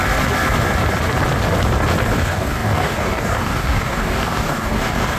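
Evinrude 115 outboard driving a fishing boat at speed, under a steady rush of wind on the microphone and water along the hull.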